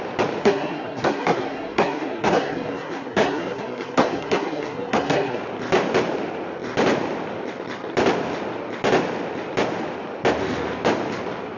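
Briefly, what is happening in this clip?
Aerial fireworks going off in quick succession.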